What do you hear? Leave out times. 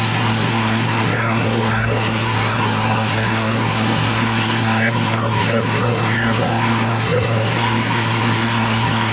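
Tractor engine running steadily under load, driving a disc mower conditioner as it cuts hay, with a constant deep drone.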